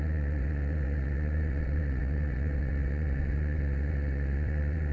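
Aerial ladder fire truck's diesel engine running steadily to power the ladder's hydraulics: a low, even drone with no change in pitch.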